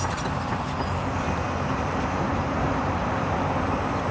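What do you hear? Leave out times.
Diesel engines of two Hyundai crawler excavators running steadily as they dig.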